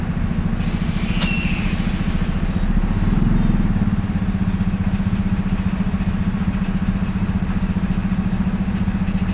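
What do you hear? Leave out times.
Bus running steadily on the road, a constant low engine hum with road noise.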